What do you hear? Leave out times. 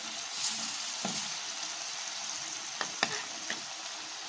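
Ta'ameya (fava-bean falafel) patties frying in hot oil in a pan: a steady sizzle with a few sharp crackles now and then.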